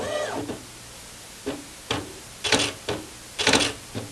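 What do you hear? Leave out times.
IBM Wheelwriter 6 daisy-wheel typewriter printing lines of text under computer control, with long runs of rapid, machine-gun-fast character strikes.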